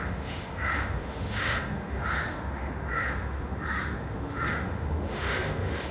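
A bird calling faintly over and over, short calls repeated about every three-quarters of a second.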